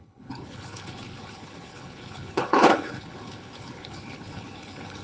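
Chop suey simmering in a wok, a steady bubbling hiss that starts about half a second in. A brief louder clatter comes near the middle.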